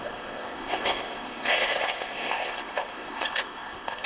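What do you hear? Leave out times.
Scattered light clicks and taps with some rubbing and rustling, the sound of camp dishes, utensils and food packaging being handled, over a faint steady hum.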